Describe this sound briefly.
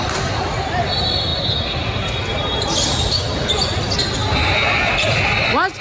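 Basketball game on a hardwood gym floor: sneakers squeaking in short, high chirps, several in quick runs, and a ball bouncing.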